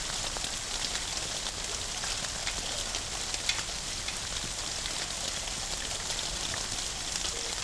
Old watertower after a rain. It leaks water from above... One day it will surely fall down and hopefully I will not stay near recording..